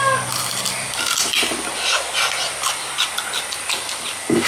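A person chewing a crisp raw ambarella (kedondong) fruit close to the microphone: a run of crunches and clicks. A brief high vocal squeak comes at the start, and a breathy hiss comes near the end.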